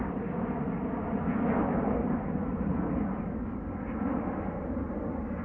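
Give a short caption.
Twin-engine jet airliner flying overhead.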